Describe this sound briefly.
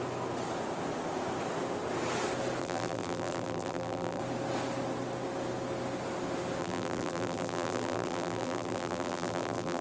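Choppy sea water rushing and splashing, with wind noise on the microphone and a steady motor hum underneath.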